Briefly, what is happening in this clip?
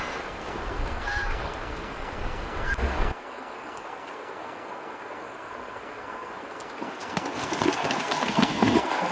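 River water splashing as a person wades through the shallows.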